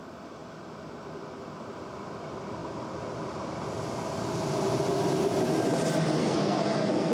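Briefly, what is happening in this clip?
Electric locomotive-hauled Intercity train approaching and passing close by.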